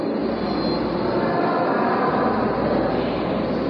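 Steady background noise with no distinct events, a low even hiss and hum.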